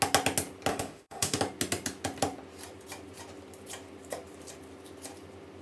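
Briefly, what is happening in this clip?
Chef's knife chopping Thai water spinach stems on a wooden cutting board: scattered single cuts knocking on the board.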